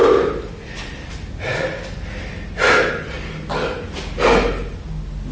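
A man breathing hard from exertion during burpees with push-ups: a string of about six sharp, forceful breaths, the loudest right at the start.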